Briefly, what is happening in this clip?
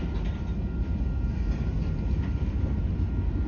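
Freight cars rolling past close by: a steady low rumble of steel wheels on rail.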